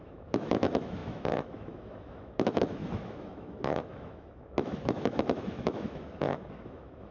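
A 224-shot compound firework cake firing: sharp bangs in quick clusters of two to five, a cluster every second or two, with a softer hiss between them.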